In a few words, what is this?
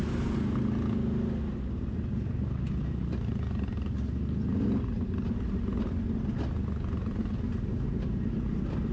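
ATV engine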